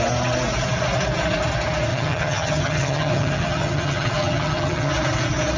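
Bicycle chain running through a clip-on chain-cleaning tool as the cranks are turned, a steady whirring scrub of the chain through the degreaser-filled cleaner.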